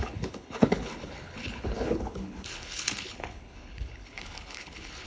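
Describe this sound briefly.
Unboxing a cardboard parcel: cardboard tearing and a bubble-wrapped tub being pulled out, the plastic wrap crinkling, with sharp crackles and knocks scattered throughout.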